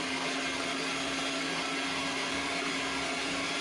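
Electric hand mixer running steadily with an even motor whine, its beaters whipping egg and sugar toward the ribbon stage.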